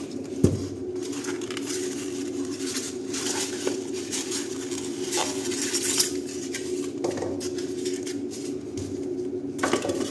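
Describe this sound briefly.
Unboxing a Grundfos Alpha2 circulator pump by hand: cardboard and the foam insulating shell rustling and scraping.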